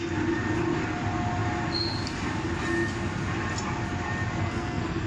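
Steady din of drop-forge machinery running: a constant mechanical rumble with a low hum and only a few faint clicks, no distinct hammer blows.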